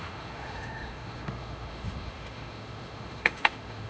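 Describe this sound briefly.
A steady high insect trill.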